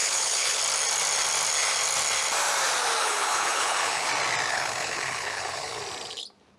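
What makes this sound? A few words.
angle grinder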